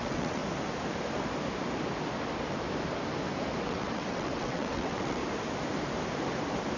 玉門關, 埔里鎮成功里 - River Sound
River Sound
Zoom H2n MS+XY